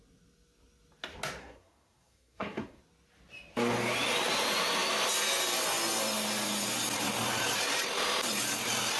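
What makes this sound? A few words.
table saw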